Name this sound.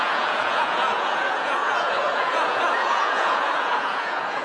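audience laughter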